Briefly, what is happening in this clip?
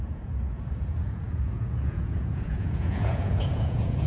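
Freight train's covered hopper cars rolling over a steel girder bridge: a steady low rumble of wheels on rail.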